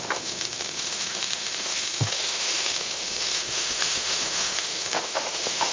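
Sliced onions sizzling as they fry in a copper pan, stirred with a wooden spatula that knocks and scrapes against the pan a few times.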